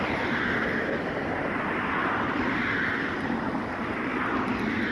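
2019 Ford Mustang convertible driving by slowly, its engine and tyres on asphalt heard from outside as a steady noise that swells and fades a few times.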